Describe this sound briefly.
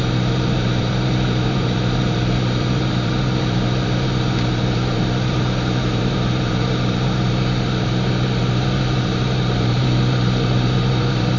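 The propeller engine of a high-wing light aircraft in level flight, a steady, unchanging low drone.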